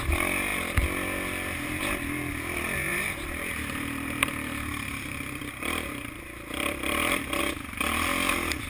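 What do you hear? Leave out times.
Kawasaki KFX 400 quad's single-cylinder four-stroke engine revving up and down while riding over rough dirt, with wind noise and the chassis clattering over bumps.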